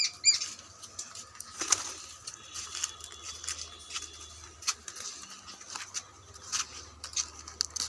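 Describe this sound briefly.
Footsteps of someone walking on a brick-paved path, making irregular light clicks and scuffs.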